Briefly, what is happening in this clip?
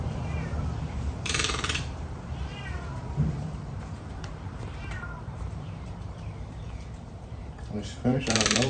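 A domestic cat meowing several times with short falling calls.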